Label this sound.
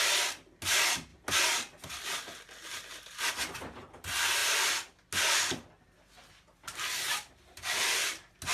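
wire brush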